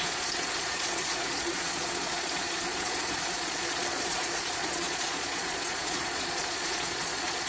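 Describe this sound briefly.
Beef and vegetable stew simmering steadily in a stainless steel pan.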